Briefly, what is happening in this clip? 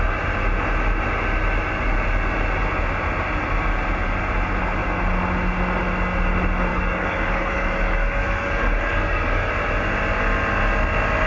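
BMW motorcycle engine under hard acceleration at high speed, heard from the rider's seat with wind rush.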